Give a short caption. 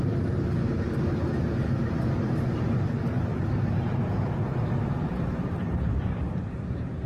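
Steady low engine rumble of vehicles.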